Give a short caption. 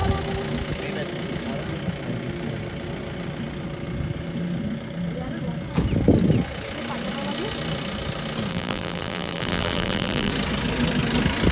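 Safari jeep's engine running at idle.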